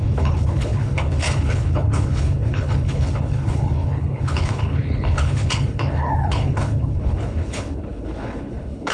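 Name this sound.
egg carton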